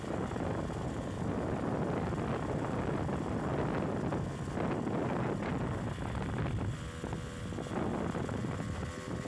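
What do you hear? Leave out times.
A vehicle driving along a dirt track, its engine mixed with heavy wind noise on the microphone.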